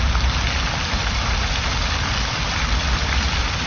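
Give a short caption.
Outdoor street ambience: a steady rush of wind on the microphone and distant traffic rumble.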